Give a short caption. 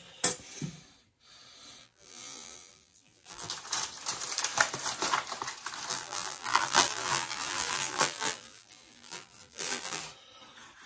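Chef's knife chopping chives on a wooden cutting board.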